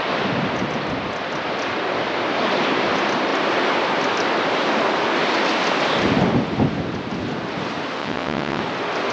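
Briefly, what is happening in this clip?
Steady wind and sea surf breaking on a rocky shore.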